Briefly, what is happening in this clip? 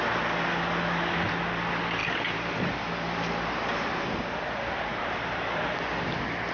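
A few sharp metal clicks from cotter pins being handled and pushed into the steel brackets of an RV ramp-deck rail, over a steady low hum.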